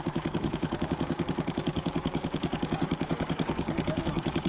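Small boat's engine running steadily under way, with an even, rapid pulse of about ten beats a second.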